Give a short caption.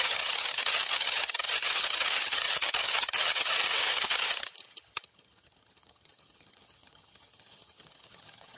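Winda 'Happy Panda' ground firework fountain spraying sparks, with dense, loud crackling.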